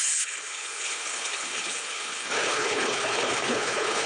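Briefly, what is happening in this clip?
Steady loud hiss of air escaping from the open air release valve on a Jandy CL580 cartridge filter lid as the pool pump pressurises the filter.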